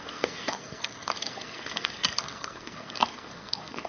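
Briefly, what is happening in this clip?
A Kerry beagle crunching and chewing almonds.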